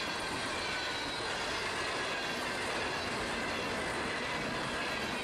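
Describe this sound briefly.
Empty freight coal cars rolling past, their steel wheels running on the rail with a steady squeal of several wavering high tones over the wheel noise.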